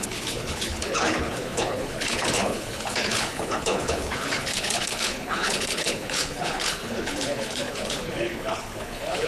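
Indistinct chatter of a crowded room, with quick runs of sharp clicks from press cameras' shutters firing as a fighter poses on the scale.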